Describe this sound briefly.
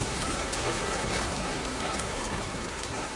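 Wood fire crackling and hissing in a fire pit.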